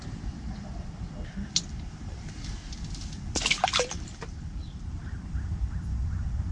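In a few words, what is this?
tackle handling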